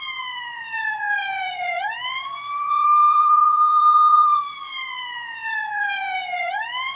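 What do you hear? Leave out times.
Police siren in a slow wail.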